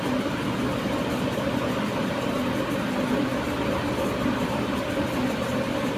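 Steady machine hum with a constant hiss, unchanging throughout.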